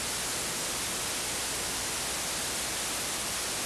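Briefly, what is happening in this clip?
Loud, steady static hiss with no change through the whole stretch, covering any sound from the game.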